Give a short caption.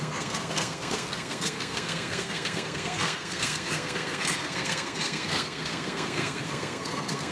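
1920 Brill electric railcars of the Hershey Electric Railway rolling past close by on street track: steel wheels clicking and clattering over the rail, with a steady low hum underneath.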